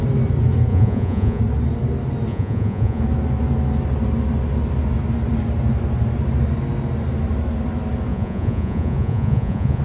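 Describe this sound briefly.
Scania N280UB city bus running on compressed natural gas, heard from inside the passenger cabin while driving. The engine and automatic transmission drone steadily, with the pitch rising and falling as the bus speeds up and slows.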